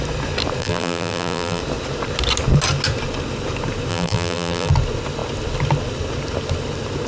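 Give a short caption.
Hot-pot broth simmering in a steel pot on the table, a steady bubbling. Now and then sharp clinks of metal ladle, tongs and chopsticks against the pot and plate.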